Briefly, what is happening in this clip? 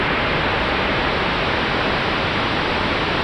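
Onboard-camera sound from an E-flite A-10 64 mm electric-ducted-fan RC jet in flight.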